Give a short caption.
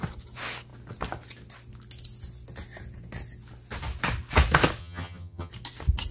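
Puppies scrambling and playing on a plastic tarp floor: crinkling and rustling of the tarp under their paws.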